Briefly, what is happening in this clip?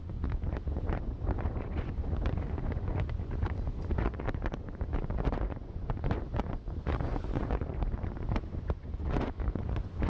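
Wind buffeting the microphone of a GoPro Hero4 on a moving motor scooter: loud, steady low-heavy noise that flutters constantly.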